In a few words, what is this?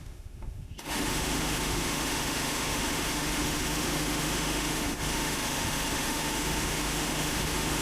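sewing machine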